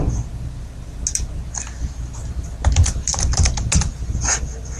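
Typing on a computer keyboard: scattered key clicks, with a quick run of keystrokes about two and a half to three and a half seconds in.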